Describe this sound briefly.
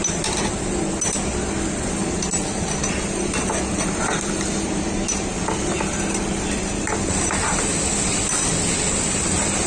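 Small bread gulab jamun balls deep-frying in a miniature metal pot, with a steady faint sizzle of the oil.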